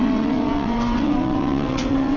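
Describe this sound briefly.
Honda Civic race car's four-cylinder engine heard from inside the cabin.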